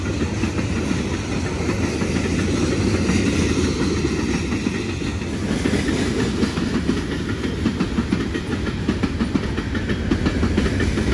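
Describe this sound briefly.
Freight cars of a CSX coal train rolling past: a steady low rumble of steel wheels on rail with rhythmic clickety-clack.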